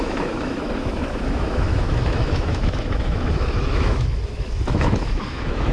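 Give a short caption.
Wind buffeting an action camera's microphone while a mountain bike descends a dirt trail at speed, with steady low rumble and rattle from the tyres and bike over the rough surface.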